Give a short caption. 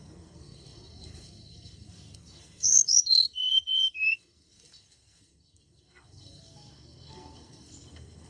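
Hill blue flycatcher singing.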